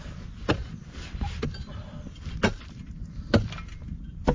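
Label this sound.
digging tool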